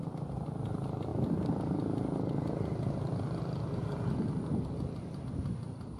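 Small engine of a homemade three-wheeled scooter running as it drives past. It is loudest about one and a half seconds in and fades as the scooter moves away.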